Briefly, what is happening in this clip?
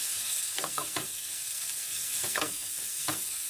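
Diced onions and bacon sizzling in a hot frying pan, with a wooden spatula scraping and stirring through them in short, irregular strokes.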